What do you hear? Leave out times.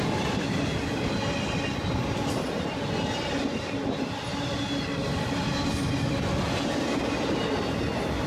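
Intermodal freight cars rolling past close by: a steady rumble and clatter of steel wheels on the rails, with a faint steady whine of wheels over it.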